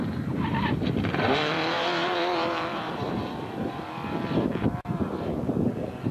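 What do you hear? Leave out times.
Hill-climb race car engines revving hard through a hairpin.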